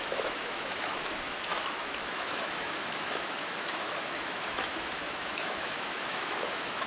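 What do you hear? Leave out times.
Heavy rain falling steadily, with scattered louder drops striking close by.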